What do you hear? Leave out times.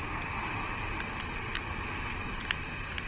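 Steady low rumble of wind and water around a small boat on the river, with scattered faint sharp clicks.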